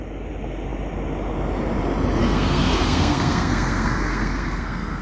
Sound effects > Vehicles
A car passing by in Hervanta, Tampere. Recorded with Samsung phone.
engine, car, vehicle